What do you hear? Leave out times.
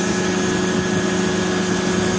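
ASAP Beaver SS ultralight's two-stroke engine and propeller running at a steady, unchanging pitch.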